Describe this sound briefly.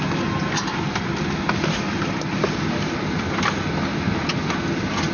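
Steady hum of a Boeing 737-800's cabin air conditioning while parked at the gate, with scattered clicks and knocks of bags and overhead bin doors as passengers stow luggage.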